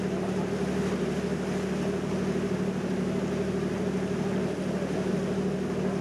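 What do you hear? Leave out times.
Engine of a river cruise boat running steadily, heard on board: a constant low hum with an even rushing noise over it.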